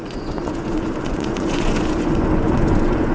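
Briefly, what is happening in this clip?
Ninebot Max G30P electric kick scooter under way.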